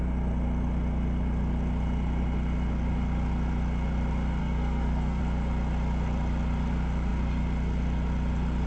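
Diesel engine of a crane service truck running steadily at idle, with a steady hum from the crane's hydraulics as the boom's pendant control is worked.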